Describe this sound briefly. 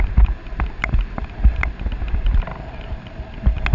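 Mountain bike in motion over pavement: irregular sharp clicks and rattles as the bike jolts over the road surface.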